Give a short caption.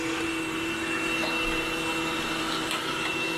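Upright vacuum cleaner running as it is pushed over carpet: a steady motor whine, with a few sharp clicks along the way.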